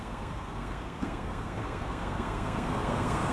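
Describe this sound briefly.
A car driving past over a low steady rumble of traffic.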